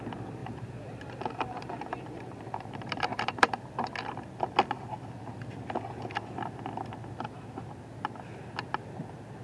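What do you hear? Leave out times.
Twin-engine propeller plane flying overhead.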